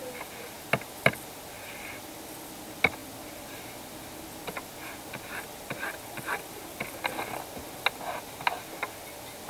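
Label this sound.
computer input clicks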